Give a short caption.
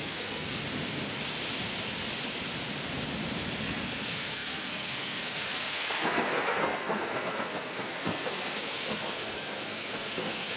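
Heavy rain pouring steadily in a thunderstorm.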